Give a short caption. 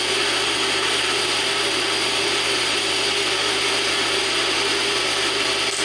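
TIG welding arc from a Forney Easy Weld 100 ST in lift-arc mode, about 60 amps DC electrode negative on 10-gauge steel under 100% argon.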